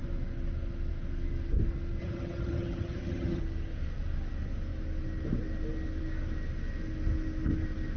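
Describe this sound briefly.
Steady low rumble and machine hum of car wash equipment, with a few sharp knocks.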